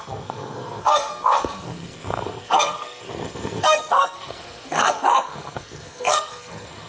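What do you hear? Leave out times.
French bulldog barking at a running Roomba robot vacuum: about a dozen short barks, often in quick pairs.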